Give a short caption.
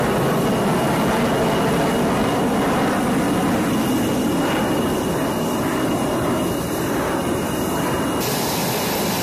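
Fighter jet engine noise. Loud jet noise from jets passing overhead.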